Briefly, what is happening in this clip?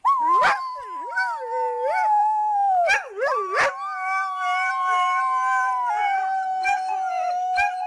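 Greyhounds rooing together: long, howl-like held notes that slowly sag in pitch, one voice over another.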